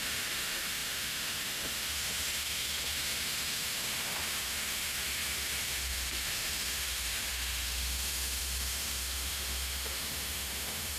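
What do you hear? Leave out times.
Coca-Cola poured from a bottle over ice in foam cups.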